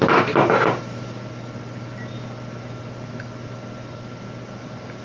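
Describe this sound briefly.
Scattered knocks and clatter of hard plastic and metal tools being handled and set down on a silicone work mat.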